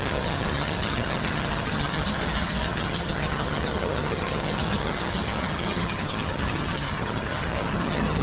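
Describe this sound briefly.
Termite-themed amusement ride train rolling along its track: a steady rumble and clatter of the wheels on the rails.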